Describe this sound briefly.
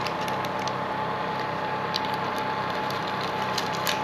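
Water heating in a steel saucepan over a steady background hum.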